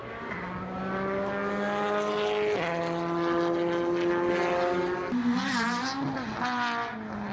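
Rally car engine accelerating hard: its pitch climbs, drops at a gear change about two and a half seconds in and climbs again. Past the middle the revs waver up and down with throttle blips, then fall away.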